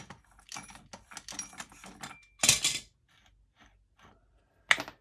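Small metallic clicks and clinks as the stuck flange nut on a Makita angle grinder's spindle is worked loose with channel-lock pliers and turned off by hand, with a louder clatter about two and a half seconds in and a single sharp click near the end.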